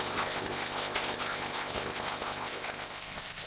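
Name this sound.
water pouring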